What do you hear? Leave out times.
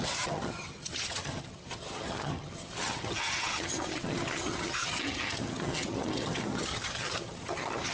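Dishes and metal utensils clinking and clattering, with many scattered sharp knocks, over background voices.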